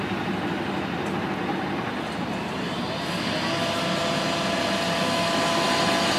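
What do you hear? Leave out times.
Swing bridge's drive machinery running as the bridge swings open.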